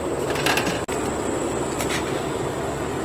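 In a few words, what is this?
hand tool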